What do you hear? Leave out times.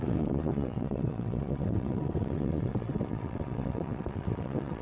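Ford Ranger Raptor pickup driving slowly over a rough dirt mountain track: the engine running under steady tyre and road rumble.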